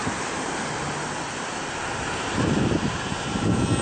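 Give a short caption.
Surf breaking and wind buffeting the microphone.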